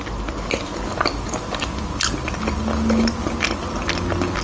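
A mouthful of creamy pasta shells being chewed: soft wet mouth sounds with scattered sharp clicks, the sharpest about two seconds in.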